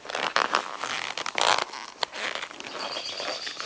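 A new seat cover being pulled and worked over a car headrest by hand: repeated rustling and scraping of the cover material, loudest about one and a half seconds in.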